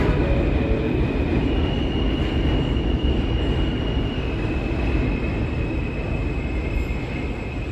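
R160 subway train's doors shut with a knock, then the train pulls out of the station: a steady low rumble of wheels and running gear with a thin high electric whine from its propulsion that steps in pitch, slowly fading as it moves away.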